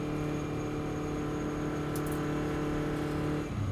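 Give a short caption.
Audi RS3 LMS race car's 2.0 TFSI engine heard from inside the cockpit at speed on track.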